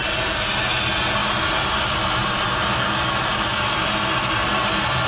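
Water running steadily from a bathtub tap into the tub: a continuous, even hiss.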